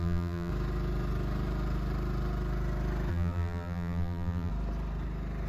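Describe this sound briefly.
Fishing boat's engine running steadily at low speed, held slow while an angler plays a fish.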